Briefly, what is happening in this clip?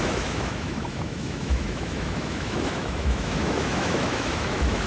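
Ocean surf: waves breaking and washing in.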